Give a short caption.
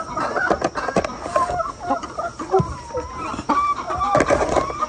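Laying hens clucking and calling, many short overlapping calls.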